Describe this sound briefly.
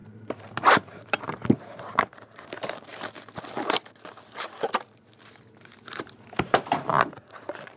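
Plastic shrink-wrap crinkling and a cardboard card box being torn open by hand, with irregular rips and rustles as the foil packs are pulled out and stacked.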